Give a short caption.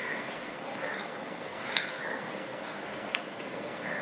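Fingers mixing rice with curry on a steel plate: soft wet squishing with scattered small clicks.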